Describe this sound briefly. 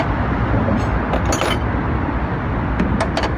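Scattered metallic clicks and clinks of a wrench and bolts as a hood-strut mounting bracket is fastened at the strut tower.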